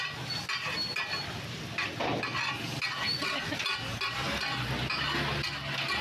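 Steel spatula scraping and clinking against a large flat iron tawa in short irregular strokes as onion-tomato masala is turned and fried in oil.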